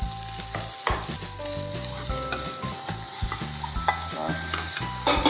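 Broccoli florets sizzling in a hot frying pan while a wooden spatula stirs them. Near the end, sliced zucchini is tipped in and the sizzle crackles louder.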